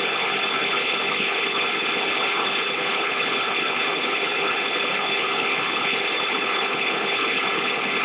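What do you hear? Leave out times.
A metal lathe runs with a steady motor whine while a light turning pass is taken along a 4140 steel Morse taper.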